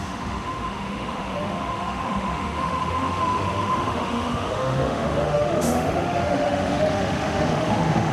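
Sydney Trains double-deck electric train pulling away from the platform. Its traction motors whine in several tones that rise in pitch as it gathers speed, over a growing rumble of wheels on rail.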